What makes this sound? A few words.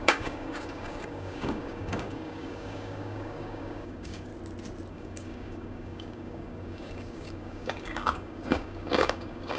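granola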